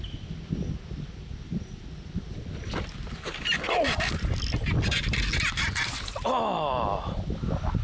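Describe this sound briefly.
Wind rumbling on the microphone, uneven and low.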